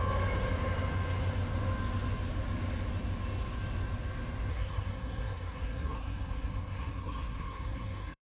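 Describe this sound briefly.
Rear distributed-power diesel locomotives of a BNSF intermodal freight train, a BNSF unit and a Ferromex unit, passing close by with a heavy, steady engine and wheel rumble. The rumble eases slowly as the train draws away down the track.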